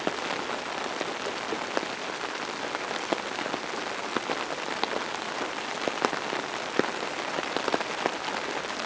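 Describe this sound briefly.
Steady rain falling, an even hiss with many irregular sharp ticks of drops striking close by.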